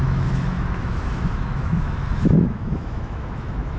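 Road traffic noise: a steady vehicle engine hum fades out about a second in, over a constant wash of road and wind noise, with one brief low sound about halfway through.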